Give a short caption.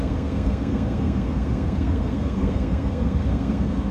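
Steady low rumble inside a parked truck's cab, typical of the engine idling, continuous and unchanging.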